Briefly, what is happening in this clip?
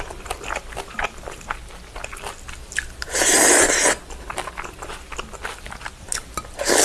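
Close-miked eating.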